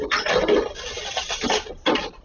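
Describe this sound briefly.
Irregular knocks, scrapes and clatter of a man handling objects and loose brick at a hole broken through a masonry wall.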